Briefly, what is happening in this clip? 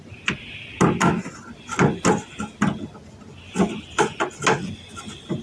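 Irregular clicks, taps and rubbing of hands working on a photocopier's plastic panels and parts.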